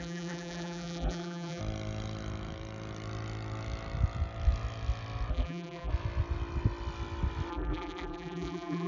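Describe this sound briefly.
ASP 61 FS four-stroke model aero engine, converted to run on petrol, driving a three-blade 12x8 propeller on a radio-controlled trainer plane as it takes off and climbs away.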